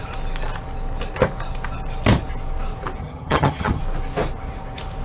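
Handling noise as a cardboard box is opened and a plastic graded card slab is taken out: scattered clicks and taps of plastic and cardboard, the loudest knock about two seconds in, over a faint steady hum.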